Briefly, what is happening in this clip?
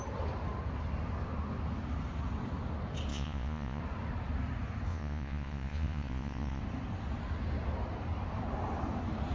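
Steady low rumble of a moving road vehicle, with a couple of faint clicks.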